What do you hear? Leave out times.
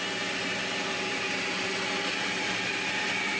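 Pickup truck with a swapped-in 5.3 L LS V8 running with a steady drone.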